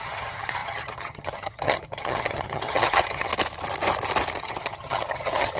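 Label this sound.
plastic bag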